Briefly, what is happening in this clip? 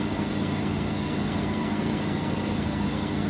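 Bridgeport VMC 800/30 XP2 CNC vertical machining center running a tool change: a steady hum with a faint high tone and light clicks.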